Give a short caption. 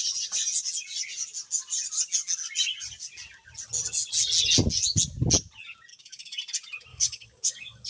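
A flock of budgerigars chattering and chirping without a break, a dense warble of many birds at once.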